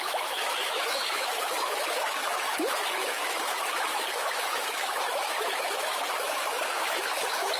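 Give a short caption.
Steady bubbling and trickling of aquarium water from an air stone's bubble column and the submersible pumps, a dense even fizz of small bursting bubbles.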